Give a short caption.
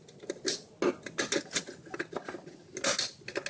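Irregular clicks and taps of a screwdriver tip on a disposable camera's flash circuit board and plastic body, some coming in quick little clusters.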